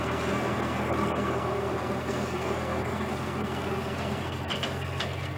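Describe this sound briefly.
Tractor engine running steadily under load while it drives a sugarcane weeding and hoeing implement that churns soil between the rows, with a steady whine in the mix.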